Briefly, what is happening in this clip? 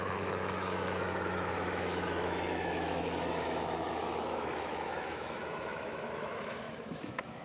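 A motorboat passing close by.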